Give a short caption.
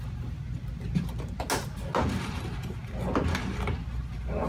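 Westinghouse SPB100 circuit breaker's closing spring being charged by hand with its pump handle.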